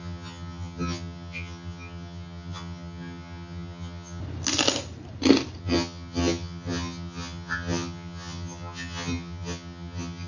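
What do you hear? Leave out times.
Crab shells cracking and crunching, with chewing, close to the microphone.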